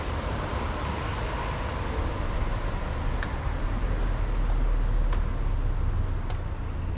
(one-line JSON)
{"title": "Avenue Jean Jaurès, Paris, France - Confinement après la pluie, sur le balcon", "date": "2020-05-01 14:40:00", "description": "Line Audio CM4 ORTF recording\nOn balcony 5th floor after rain", "latitude": "48.88", "longitude": "2.38", "altitude": "62", "timezone": "Europe/Paris"}